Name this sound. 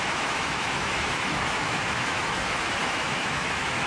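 rainstorm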